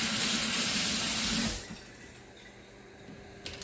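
Water running in a steady rush that cuts off abruptly about two seconds in, followed by a few faint clicks near the end.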